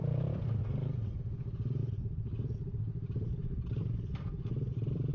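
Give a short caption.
A 125cc ATV's engine running steadily under way.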